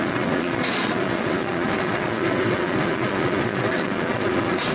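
Metal skewers scraping and clinking against a metal baking tray as skewered yellowtail is twisted loose on them: a few short, sharp scrapes, one near the start, one about a second in, and two near the end, over a steady low hum.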